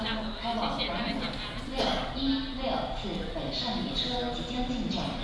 THSR Tainan Station, Guiren District - Walking through the station
From the station platform, To the hall, Go to the station exit